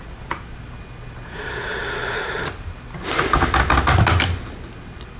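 Computer keyboard typing: one key click, then a soft breathy hiss, then a quick run of keystrokes lasting over a second near the middle, the loudest part.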